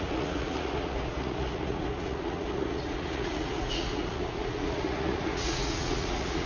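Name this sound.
diesel locomotive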